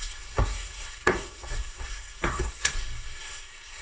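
Twice-cooked pork and red peppers sizzling in hot oil as a wooden spatula stir-fries them in a white-coated wok, scraping, with a few sharp knocks of the spatula against the pan.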